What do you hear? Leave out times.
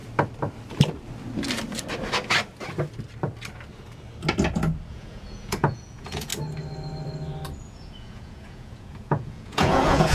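Scattered clicks and knocks.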